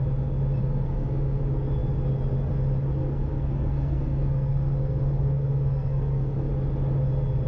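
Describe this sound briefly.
Combine harvester running steadily while cutting barley: an even machine drone with a strong low hum and a few fainter steady tones above it.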